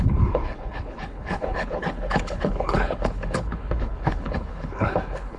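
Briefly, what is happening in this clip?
Draw knife shaving a hazel pole clamped in a shave horse: repeated scraping strokes of the blade through the wood, full of sharp crackling clicks. A few low thuds come in between.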